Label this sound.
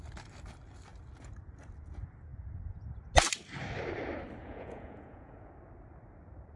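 rifle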